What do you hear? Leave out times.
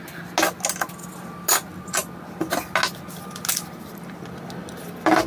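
Irregular metallic clicks and clinks as a cordless angle grinder's guard, side handle and parts are handled and set down on a wooden table.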